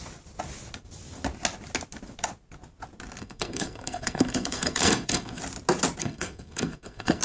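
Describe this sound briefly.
Stiff clear plastic clamshell packaging being peeled and pried open by hand: crinkling and crackling with many irregular sharp clicks and snaps.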